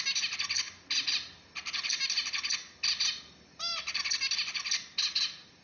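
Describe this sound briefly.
Male zebra finch singing: a string of fast, buzzy, clicking phrases broken by short pauses.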